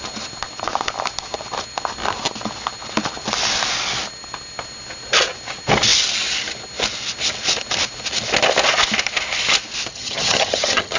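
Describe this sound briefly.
Square origami paper being handled and folded by hand: irregular crisp rustling and crinkling with many sharp little clicks, coming and going in bursts.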